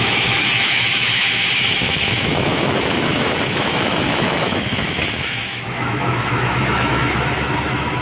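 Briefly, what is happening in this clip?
Idling diesel locomotive close by, a loud, steady rumble and hum, with scattered sharp clicks during the first two-thirds.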